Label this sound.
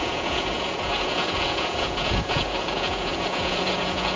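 firework fountain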